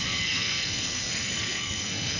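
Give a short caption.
Freight train wheels squealing as CSX intermodal container cars round a curve out of a wye. Several high squeals hold and change pitch over the steady rumble of the cars rolling by.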